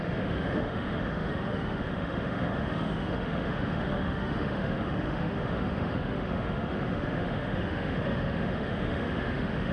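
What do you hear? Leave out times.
Small petrol engines of hire karts running, loud and steady, as a line of karts idles and pulls away slowly close by.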